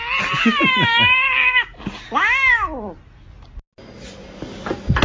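Domestic cat meowing twice: a long wavering meow, then a shorter one that rises and falls. After a brief gap, a loud thump near the end.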